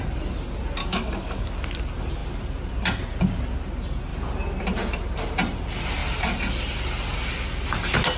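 Scattered sharp metal clinks and taps as hand tools knock against a diesel injector nozzle held in a steel bench vise, about half a dozen at irregular intervals, the loudest about two and a half seconds in and near the end, over a steady low workshop hum.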